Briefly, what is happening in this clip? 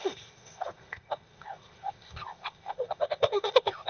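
Grey francolin giving short, soft clucking call notes in loose, irregular series.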